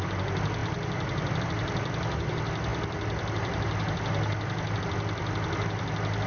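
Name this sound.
car engine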